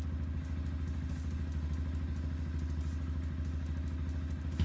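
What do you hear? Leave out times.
A 2017 Honda Grom's 125 cc single-cylinder engine, breathing through a Yoshimura RS-2 full stainless exhaust with a carbon-fibre canister, catches and idles steadily.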